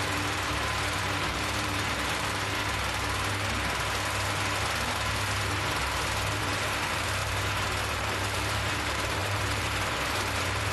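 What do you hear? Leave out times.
Steady low hum with an even hiss over it: room background noise picked up by a phone's microphone, with no distinct events.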